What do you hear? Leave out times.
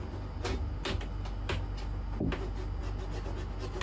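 A cat pawing at a feather wand toy and the wooden rope swing beside it.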